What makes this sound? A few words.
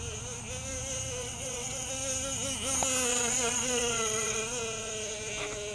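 RC truck engine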